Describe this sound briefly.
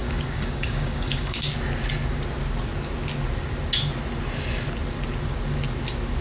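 Shrimp shells cracking and being peeled off by hand: scattered short crackles and snaps over a steady low hum.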